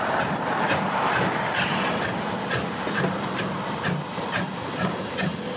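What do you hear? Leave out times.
Steam locomotive No. 70 moving slowly.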